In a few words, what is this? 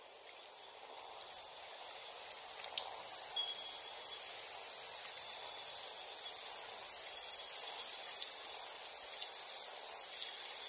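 cricket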